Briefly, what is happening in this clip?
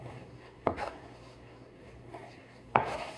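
Metal bench scraper clinking against a stainless steel mixing bowl as it cuts down through wet, shaggy bread dough and lifts it: three sharp knocks with a short ring.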